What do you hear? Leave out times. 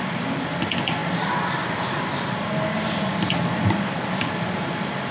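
Computer mouse clicking: about ten short sharp clicks at irregular intervals, some in quick pairs, over a faint steady hum.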